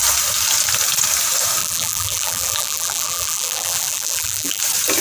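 Sliced garlic and curry leaves frying in hot coconut oil in a wok: a steady sizzle with small scattered crackles.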